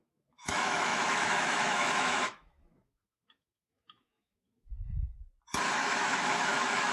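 Hand-held heat tool shrinking heat-shrink tubing over crimp terminals: two bursts of steady hissing, each just under two seconds long, each starting with a click and cutting off abruptly.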